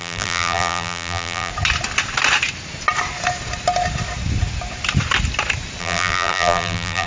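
A steel slotted ladle scraping and clinking on a steel plate as sugar-coated buns are set down, in scattered light clicks with one sharper clink about two and a half seconds in.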